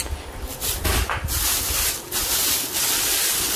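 Plastic shopping bag rustling and crinkling as hands rummage inside it, with one sharp knock about half a second in.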